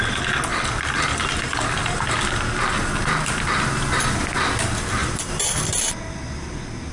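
Soda water poured into a glass of juice and crushed ice: a crackling fizz with many small clinks of ice against the glass, a louder burst shortly before it stops abruptly near the end.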